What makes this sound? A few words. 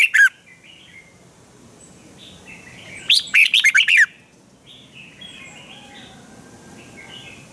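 bulbul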